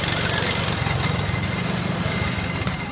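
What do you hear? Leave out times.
Garden tractor engine running loud and steady while pulling a sled.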